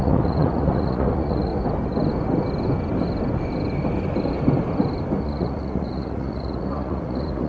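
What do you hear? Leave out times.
Outdoor street ambience.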